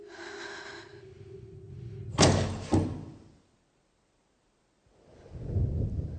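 A steady, eerie drone from the horror-film score is cut off by two loud bangs about half a second apart. Near the end comes a deep, rumbling boom.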